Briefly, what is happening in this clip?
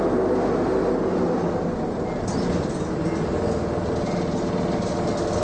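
Optare Solo midibus heard from inside the saloon while under way: steady engine and road noise with short rattles from the body.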